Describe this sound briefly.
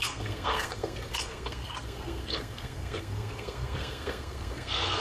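Popcorn being chewed close to the microphone.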